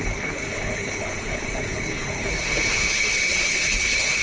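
Steam hissing from around the cylinders and valve gear of the Coffee Pot, South Australia's Steam Motor Coach No. 1, standing at rest. The hiss is steady and grows louder and brighter about three seconds in.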